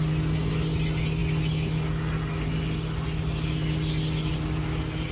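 Handheld sprayer rinsing a dog in a stainless-steel grooming tub: water hissing steadily over a constant low motor hum.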